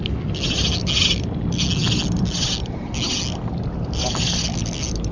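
Ryobi Smurfs 500 spinning reel's drag buzzing in a string of short bursts as a hooked fish pulls line against a hard-bent ultralight rod.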